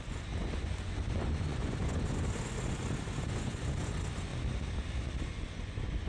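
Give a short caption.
Triumph Tiger 955i's three-cylinder engine running under way, its pitch rising and falling through the bends, heard from a mirror-mounted camera with heavy wind buffeting on the microphone.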